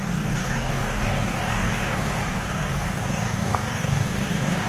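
Steady low engine drone, with a faint click about three and a half seconds in.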